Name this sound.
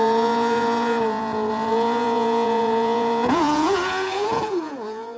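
motorcycle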